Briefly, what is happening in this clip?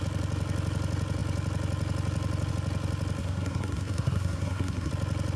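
A 1 hp Stuart Turner WD air-cooled flat-twin stationary engine running at a steady speed.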